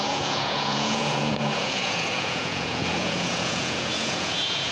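Busy street traffic: a steady wash of road noise, with a motor vehicle's engine humming close by during the first couple of seconds.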